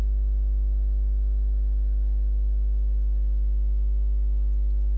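Loud steady electrical hum at mains frequency, about 50 Hz, with a ladder of weaker overtones, unchanging throughout.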